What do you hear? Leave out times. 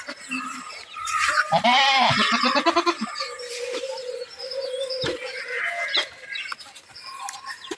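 Goats bleating.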